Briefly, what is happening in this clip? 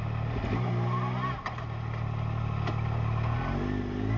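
Yamaha YXZ1000R side-by-side's three-cylinder engine, heard from inside the open cab, running at low, steady revs on a slow trail crawl and revving up in rising sweeps a few times before dropping back. A few knocks sound over the engine.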